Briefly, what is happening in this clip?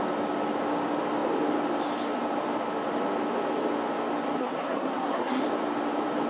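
Aircraft engine noise overhead: a loud, steady rushing noise with a steady whine over it.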